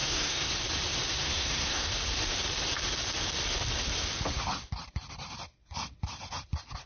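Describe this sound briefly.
Diced potatoes and meat sizzling steadily on a hot skottle griddle, with steam coming off the meat.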